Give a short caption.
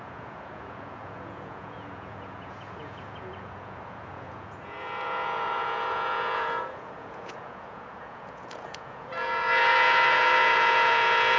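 Multi-note air horn of a Virginia Railway Express MP36PH-2 locomotive approaching, sounding two blasts.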